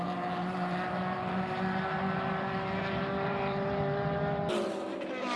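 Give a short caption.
Several historic sedan race cars' engines at full throttle, pitch climbing and dropping through gear changes as they race past.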